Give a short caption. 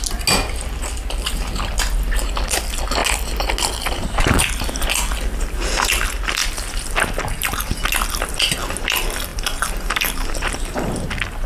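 Close-miked eating sounds: a person chewing and biting momos and Maggi noodles, a dense run of short, sharp mouth clicks and smacks with some crunching.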